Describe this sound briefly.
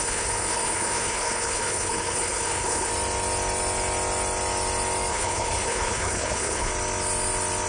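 Shrink-film packaging machine running steadily: an even mechanical hum with several steady high whines and no distinct knocks or strokes.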